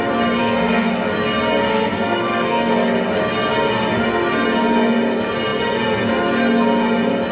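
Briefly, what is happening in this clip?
Six church bells being rung down in peal, sounding together in a steady, continuous ringing pattern as the ringers lower them from the up position.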